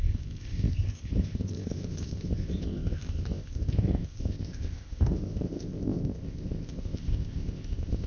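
Wind buffeting and handling noise on a phone microphone carried at arm's length while walking: a steady low rumble with irregular thumps and surges.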